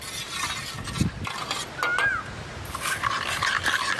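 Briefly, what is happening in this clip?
Steel spoon stirring and scraping in a steel bowl, mixing sugar into grated watermelon pulp, with many quick clinks of metal on metal.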